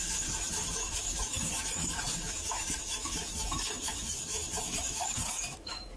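Hand wire whisk beating a liquid mix of egg yolks, sugar and cream in a stainless steel saucepan: a fast, steady scraping and ticking of the wires against the metal pan. It stops just before the end.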